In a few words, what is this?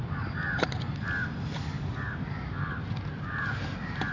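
crow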